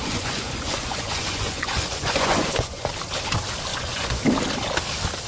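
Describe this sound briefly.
Tap water running into a stainless steel sink and bowl as a bunch of wild chives is rinsed under the stream by hand.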